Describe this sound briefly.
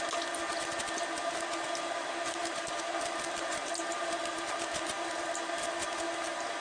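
Vegetable peeler scraping the skin off raw potatoes in rapid strokes, over a steady mechanical hum.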